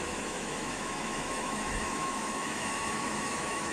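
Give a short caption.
Handheld electric hair dryer running steadily on a dog's wet coat, a constant blowing rush with a faint steady whine.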